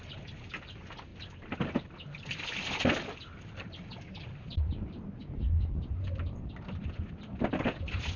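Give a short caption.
Rustling and close handling noise.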